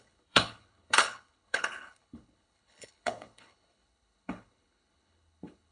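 Plastic lid of a paper coffee cup being pressed and snapped onto the cup: about eight sharp clicks and knocks at irregular spacing, the last ones fainter. The lid will not sit properly.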